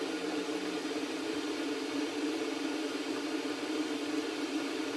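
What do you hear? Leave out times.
A steady mechanical whir from a kitchen appliance runs at an even level throughout.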